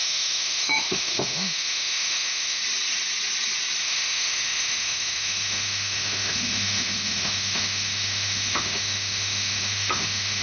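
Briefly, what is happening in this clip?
Steak and onions sizzling hard in a cast-iron grill pan as poured-in Guinness boils off in steam, with a few light clicks of a utensil against the pan.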